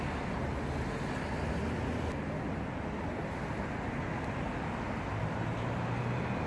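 Steady street traffic noise, a low road rumble with cars driving past.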